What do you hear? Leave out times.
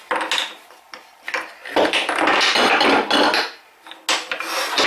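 Steel G-clamps being handled and set down on a wooden workbench: irregular clanks, rattles and knocks of metal on wood in a dozen or so separate bursts.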